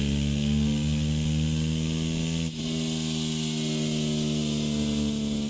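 KTM 390 Duke's single-cylinder engine running through a Mivv X-M1 slip-on silencer, the revs climbing slowly and steadily with a brief dip about two and a half seconds in.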